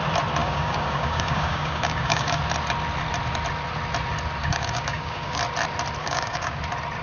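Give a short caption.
John Deere 5100R tractor's diesel engine running while its PTO-driven rotary tiller works the soil, fading as it moves away. Frequent irregular sharp clicks and rattles run through it.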